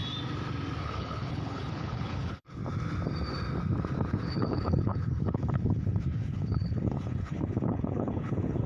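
Riding noise from a motorcycle on the move: wind rushing over the microphone, with engine and road rumble beneath. A brief dropout about two seconds in splits it into two stretches.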